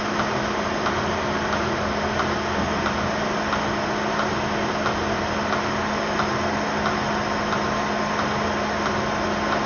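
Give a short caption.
Steady hiss and hum of a Miller Dynasty inverter TIG welder's arc on a titanium seat-tube joint turning in a small motor-driven rotary fixture, with faint regular ticking throughout.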